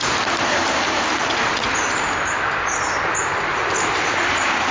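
A few short, faint high calls of long-tailed tits, about two to four seconds in, over a steady rushing background noise.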